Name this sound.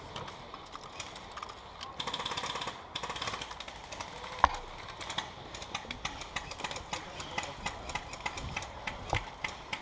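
airsoft gun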